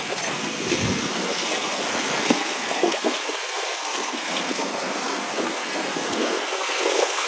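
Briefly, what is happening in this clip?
Wind on the microphone over lapping sea water, a steady rushing noise with scattered small knocks.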